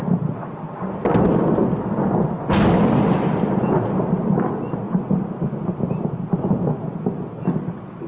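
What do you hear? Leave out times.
Distant bomb explosions over a city.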